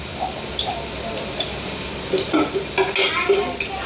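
Oil sizzling steadily in a frying pan as battered vadas fry, with two sharp clinks of a utensil past the middle.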